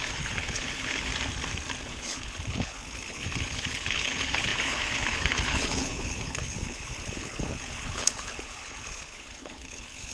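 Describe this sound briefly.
Mountain bike riding along a dirt singletrack: a continuous crunch and rumble of tyres on the trail, with scattered sharp knocks and rattles as the bike goes over bumps.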